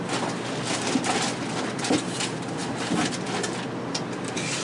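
Packaging and small items handled on a desk: a run of light crinkles, rustles and clicks, with one louder knock about two seconds in.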